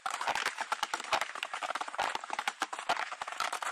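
Footsteps crunching in snow at a walking pace, about two steps a second, each step a crackly crunch.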